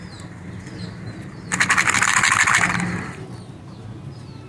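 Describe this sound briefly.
Small plastic topping cups being handled and knocking about in a plastic storage tub, heard as several separate bursts of rattling and clicks. Birds chirp faintly in the background.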